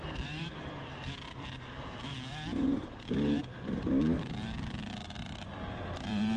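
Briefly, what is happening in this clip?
KTM dirt bike engine heard from the rider's seat, its pitch rising and falling again and again as the throttle is opened and eased off, over wind and tyre noise on the gravel trail.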